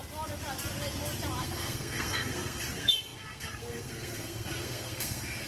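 Market ambience: several people talking in the background over a steady low motor rumble from passing or idling traffic, with one brief sharp click a little past the middle.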